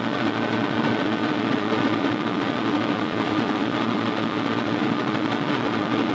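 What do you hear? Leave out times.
A steady power-tool whir with a faint steady hum, shifting slightly at each cut.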